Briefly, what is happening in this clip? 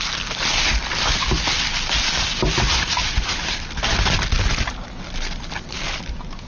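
Bubble wrap crinkling and rustling as a small device is unwrapped by hand, with scattered light taps.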